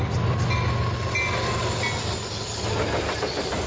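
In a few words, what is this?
freight train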